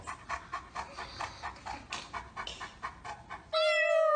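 A large white dog panting quickly and rhythmically, about six breaths a second. About three and a half seconds in, a puppy starts a loud, long, steady howl that falls slightly in pitch.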